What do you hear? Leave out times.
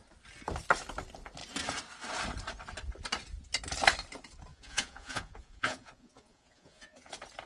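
Irregular clatter of knocks, taps and rattles as objects are handled and struck, a few of them sharp, with a low rumble at times.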